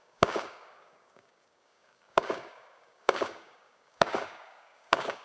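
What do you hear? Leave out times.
A Gränsfors Bruk Vildmarksyxa (Wildlife Hatchet) chopping into the trunk of a dead standing tree.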